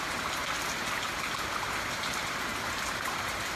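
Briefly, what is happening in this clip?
Steady rain falling, with scattered individual drops heard as sharp ticks.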